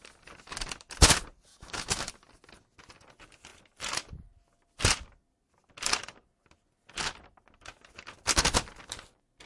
Sound effects > Objects / House appliances
Me flicking out a piece of paper as if to straighten it up Recorded using the microphone on my Valve index